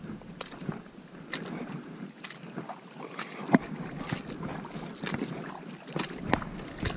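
Boots wading through shallow river water over a gravel bed: irregular splashing steps, one sharper splash about three and a half seconds in.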